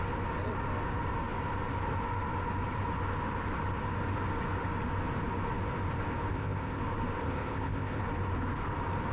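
Steady driving noise of a lorry at autobahn speed: engine drone and road noise that do not change, with a low hum and a thin constant whine.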